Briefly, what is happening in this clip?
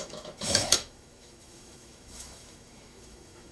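Industrial sewing machine stitching in short runs: two brief bursts.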